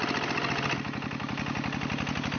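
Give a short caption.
Engine-like running of a miniature iron-wheeled power tiller.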